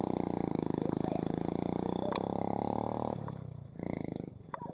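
Small motorcycle engine running close by with an even pulsing beat, then dropping away sharply about three seconds in; a single sharp click a little past two seconds.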